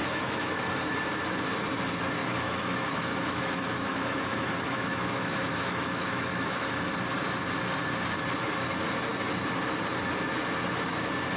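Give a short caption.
1941 Axelson engine lathe running under power: a steady mechanical drone of turning gears, with several constant whining tones.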